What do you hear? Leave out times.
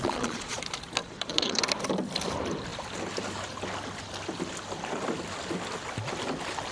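Single scull being rowed: water rushing along the hull and splashing at the oar blades, with many short clicks and knocks from the rowing gear. Some wind noise on the microphone.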